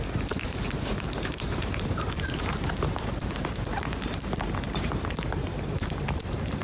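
Yorkshire terrier puppies eating soft meat pâté from a plate: faint, quick, irregular lapping and smacking clicks.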